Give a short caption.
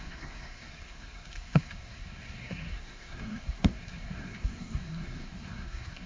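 Underwater sound on a rebreather dive.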